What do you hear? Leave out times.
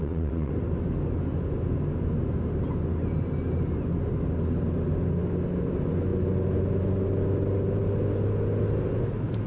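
Motor vehicle engine and road noise, a steady low drone.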